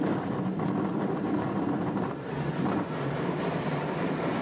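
Steady rumble and rattle inside the cockpit of a Grob 103 glider rolling over a grass strip on its takeoff run, with a couple of sharper knocks from bumps.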